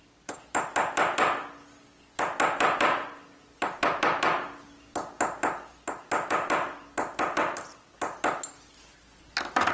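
Small hammer tapping a dovetailed brass patch home into a clock wheel on a steel staking block, riveting it in place. The taps are light and ringing, in quick runs of four to six at about six a second, with short pauses between runs.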